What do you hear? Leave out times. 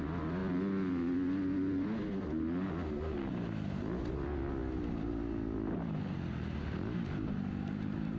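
Motocross dirt bike engine, heard from onboard, revving up and down over and over as the rider accelerates down the straights, shifts and rolls off into the corners.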